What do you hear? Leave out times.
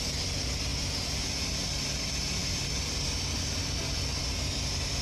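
Steady hiss of compressed air leaking from a truck's air-operated engine fan clutch, over a steady low hum. The leak is at the base of the clutch, which the driver takes to mean the fan clutch itself is bad.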